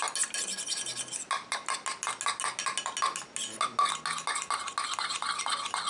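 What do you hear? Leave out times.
Small wire whisk stirring a watery mixture in a stainless steel saucepan: faint, rapid metallic ticking of the wires against the pan.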